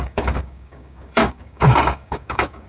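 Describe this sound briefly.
Irregular metal clicks and clinks of a socket wrench and bolts as a car's throttle body is being unbolted by hand.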